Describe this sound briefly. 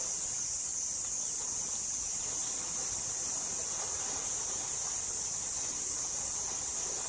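Steady, high-pitched chorus of insects droning in the forest, with no change in level.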